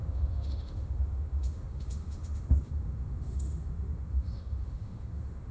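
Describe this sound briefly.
Small birds chirping and twittering in scattered bursts over a steady low rumble.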